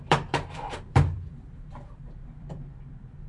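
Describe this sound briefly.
Gloved hands handling a trading-card box and its sealed packaging on a table: scattered taps, clicks and light rustling.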